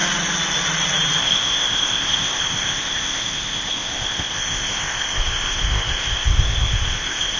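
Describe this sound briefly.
WOV Y6 500 coaxial Y6 multirotor (six electric motors and propellers) in flight, giving a steady high whine that wavers slightly in pitch as the throttle changes.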